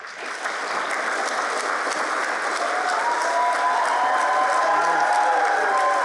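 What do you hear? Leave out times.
Large audience giving a standing ovation: dense, sustained clapping that starts suddenly, with scattered whoops and calls rising above it.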